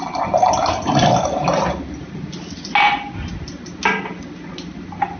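Water running from a countertop water dispenser into a drinking glass for about two seconds, then two clinks about a second apart as glasses are set down on the counter.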